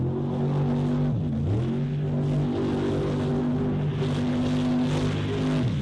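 Formula offroad race car's engine held at high revs as it ploughs through a mud bog, its pitch dipping sharply and climbing back three times (at the start, about one and a half seconds in, and near the end). This is the engine that lost two pistons and its crankshaft on this run.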